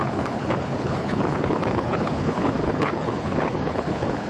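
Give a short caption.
Loud, steady wind rushing over the microphone of a camera mounted outside a car driving at speed, mixed with the car's road and engine noise.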